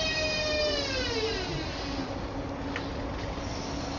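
Traction inverter and motor whine of an ES2G Lastochka electric multiple unit, falling in pitch as the train brakes. The whine drops steeply and dies away about one and a half seconds in as the train slows to a stop, leaving a steady low running rumble.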